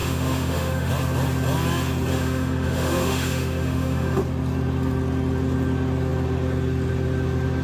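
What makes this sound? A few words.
chainsaw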